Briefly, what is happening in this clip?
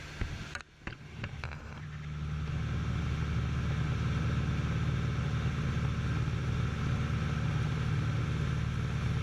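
A light aircraft's piston engine and propeller droning steadily inside the cockpit in flight.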